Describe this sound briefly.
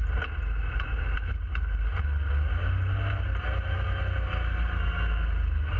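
Yamaha YXZ1000R side-by-side's three-cylinder engine running under way, heard from inside the cab: a steady deep rumble whose pitch rises and falls as the throttle is worked, over a constant hiss of wind and trail noise.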